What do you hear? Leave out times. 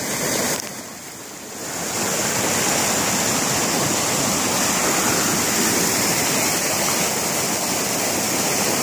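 Rushing water of a small mountain stream cascading over granite slabs into rock pools, a steady loud rush.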